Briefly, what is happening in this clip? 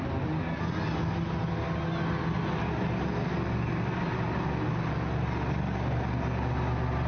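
El Toro Loco monster truck's supercharged V8 running loud and hard during two-wheel skills, its engine note shifting a few times.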